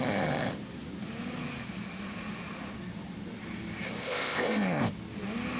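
A man snoring in his sleep: two loud snores about four seconds apart, the second swelling louder and cutting off sharply, with quieter breathing between.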